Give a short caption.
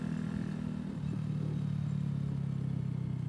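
Custom motorcycle engine.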